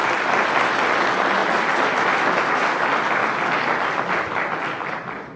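Audience applauding: many hands clapping in a steady dense patter that fades and stops shortly before the end.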